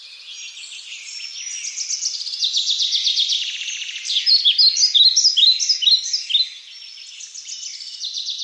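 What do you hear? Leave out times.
Small songbirds singing.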